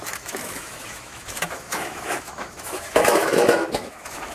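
Knocks, clicks and rattles of a wooden chicken coop's door and latch being handled, with one louder, longer clatter about three seconds in.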